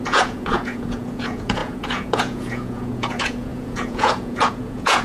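Plastic credit card scraping and dragging through wet paint on a canvas in a series of short, quick strokes, about ten in all.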